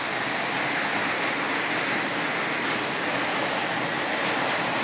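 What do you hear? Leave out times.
Steady rushing background noise, even and unchanging.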